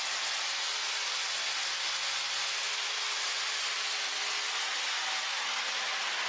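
Power drill with a core bit cutting a round hole into a plastered and tiled wall: a steady loud grinding hiss over the motor's whine. The core bit has holes drilled around its rim to make it cut better.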